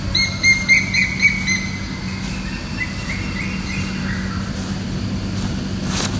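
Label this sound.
bird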